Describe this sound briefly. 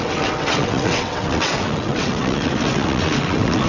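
Freight train of covered hopper cars rolling past: a steady rumble of steel wheels on the rails, with repeated clicks as the wheels cross rail joints.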